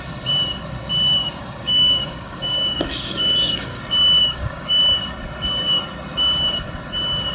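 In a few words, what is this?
reversing alarm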